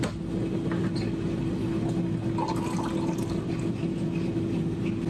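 A steady mechanical kitchen hum with one constant low tone, with a few light clinks of a glass jug and spoon.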